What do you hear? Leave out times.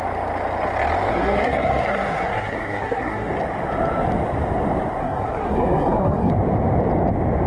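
Wind buffeting the microphone of a camera on a moving bicycle, mixed with street traffic.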